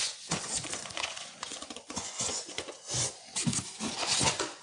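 Polystyrene foam packing end caps being pulled off a stand mixer: irregular scraping and rustling of foam against the machine, with a few sharp knocks.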